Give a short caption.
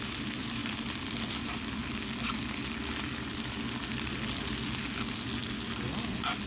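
Sliced potatoes and onions frying in coconut oil in a pan, a steady sizzle and crackle. A few sharp knocks sound over it.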